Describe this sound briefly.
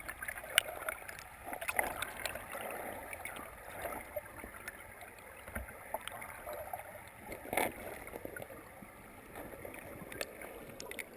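Stream water rushing and bubbling, heard from under the surface through a GoPro's waterproof housing, with scattered clicks.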